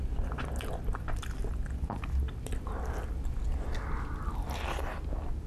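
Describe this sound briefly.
Close-miked chewing and mouth smacking as a big handful of basmati rice with egg curry is eaten: a constant patter of sharp, moist mouth clicks.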